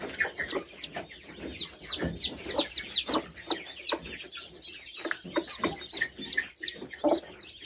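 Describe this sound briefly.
Newly hatched chicks peeping constantly in high, falling chirps, mixed with the low, repeated clucking of their broody Italian layer hen.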